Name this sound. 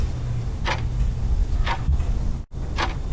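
clock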